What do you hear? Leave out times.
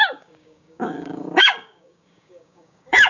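Labrador retriever barking in play, about a dozen short, sharp barks at uneven intervals, often two close together.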